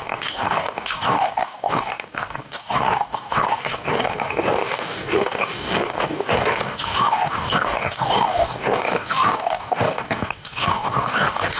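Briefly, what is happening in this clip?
Close-miked crunching and chewing of mouthfuls of tiny hard mini candies, a dense run of sharp crunches.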